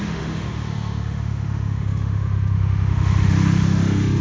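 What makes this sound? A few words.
vehicle engine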